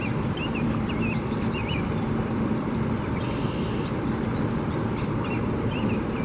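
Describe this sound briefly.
Small songbirds chirping now and then over a steady rushing background noise, with a few brief buzzy high calls.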